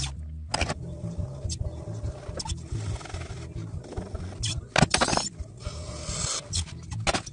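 Electric potter's wheel humming steadily while a wooden tool and then a metal trimming blade scrape leather-hard clay on the spinning lid. There are scratchy scrapes and several sharp clicks as trimmed clay is cut away, the loudest cluster about five seconds in.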